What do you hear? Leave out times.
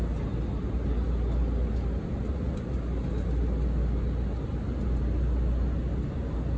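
Steady cabin noise of a British Airways Airbus A320, a deep even rumble from the engines and airflow.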